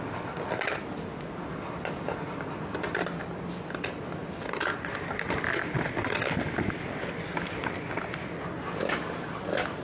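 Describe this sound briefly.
Hand knife carving a wooden spoon.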